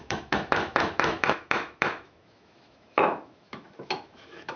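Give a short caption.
Wooden carver's mallet tapping wooden dowels into drilled holes in a wooden block, wood on wood.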